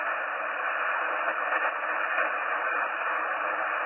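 Icom IC-706 transceiver's speaker giving a steady receiver hiss in upper-sideband mode while being tuned across the 27 MHz CB band, with no station heard. The local noise that read S7 has been cleared by a common mode choke on the end-fed antenna's feed line, and only plain hiss remains with the S-meter at zero.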